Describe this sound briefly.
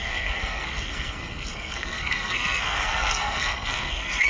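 Electric 1/8-scale OFNA DM-1 RC drift car with a 2200 kV brushless motor running laps on asphalt.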